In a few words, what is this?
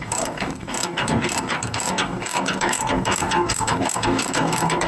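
ratchet wrench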